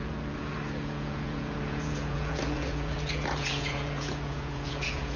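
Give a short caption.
Tennis racket strikes on the ball during a doubles point: a series of sharp pops.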